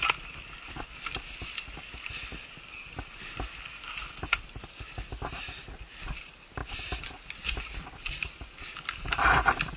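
Mountain bike ridden over a dirt forest trail: tyres on dirt and dry leaves, with frequent irregular clicks and rattles from the bike over rough ground, and a louder noisy burst about nine and a half seconds in.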